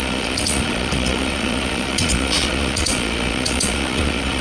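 About eight faint clicks at a computer, some in quick pairs, over quiet room tone: mouse and keyboard clicks while a menu is opened and browsed.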